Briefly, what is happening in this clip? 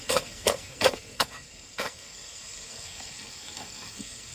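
Repeated sharp knocks of a tool striking wood.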